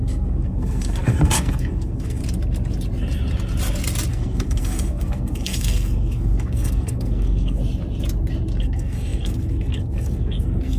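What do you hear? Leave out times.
Steady low rumble of a car cabin, with a paper food wrapper rustling and eating noises now and then.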